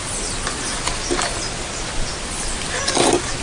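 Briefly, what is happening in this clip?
Scattered light clicks and taps of a soldering iron, tweezers and battery cells being handled on a workbench.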